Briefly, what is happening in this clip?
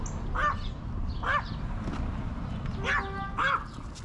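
A bird calling over and over: about eight short calls, each rising and falling in pitch.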